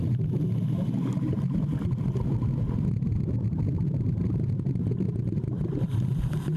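Steady, loud, muffled low rumble heard underwater by a submerged camera, with faint clicks scattered through it.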